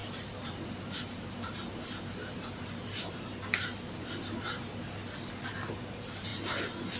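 Felt-tip pen scratching and squeaking faintly on paper in short separate strokes as words are handwritten.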